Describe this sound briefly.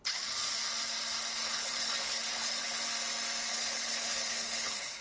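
Cordless electric screwdriver running steadily in two spells.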